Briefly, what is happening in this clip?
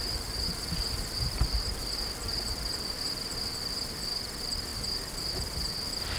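Crickets calling in a steady chorus, one continuous high trill.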